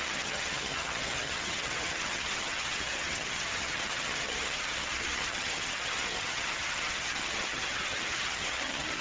Calgary International Airport, Calgary, AB, Canada - Fountain in Arrivals Hall
Fountain in Arrivals Hall. Recorded with Zoom H4N.